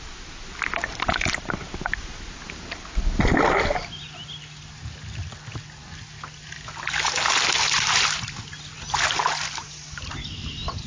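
Sharp clicks, then a heavy knock against the hull of a small aluminum boat about three seconds in. Later come two bursts of splashing as a hooked bass thrashes at the surface beside the boat.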